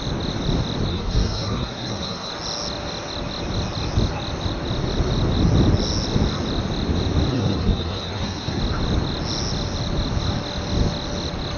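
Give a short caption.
Night insects trilling steadily in high continuous tones.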